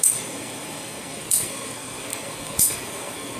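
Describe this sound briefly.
Gallagher B80 electric fence charger pulsing, a spark snapping across a small air gap between a wire and its terminal on each pulse.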